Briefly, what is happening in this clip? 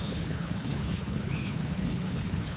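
Steady wind noise rumbling on the microphone.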